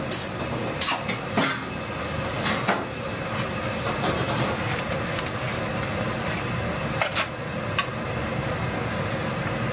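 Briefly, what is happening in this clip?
A big steel pot of thin wheat noodles at a rolling boil on the stove: a steady rushing boil with a faint steady hum underneath. Scattered clinks and knocks come from utensils against the pot as the noodles are stirred.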